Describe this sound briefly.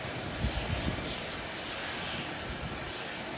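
Boeing 737 jet airliner's engines at taxi power, a steady whooshing run.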